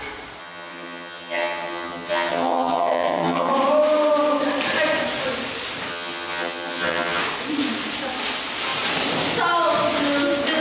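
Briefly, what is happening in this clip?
Several girls' voices talking, with plastic carrier bags rustling and light thumps as a group walks in and hands the bags over.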